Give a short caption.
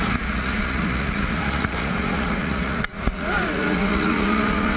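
Kawasaki ZX-6R 636 inline-four motorcycle engine held at steady high revs through a wheelie, with wind noise.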